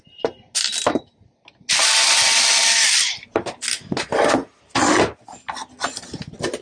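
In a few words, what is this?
cordless drill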